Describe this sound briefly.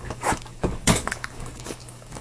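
Clear plastic wrapping being pulled off trading-card boxes by hand, giving irregular crinkles and rustles.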